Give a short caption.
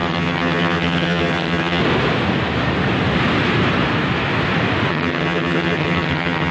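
Steady wind and surf noise on the microphone.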